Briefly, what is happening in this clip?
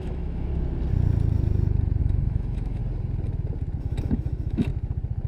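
Motor scooter engine running while riding along a road.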